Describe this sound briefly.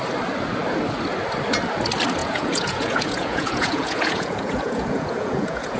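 Shallow river water running and lapping around hands at work in it, with occasional small clicks and splashes as squid are rinsed and cut in the water.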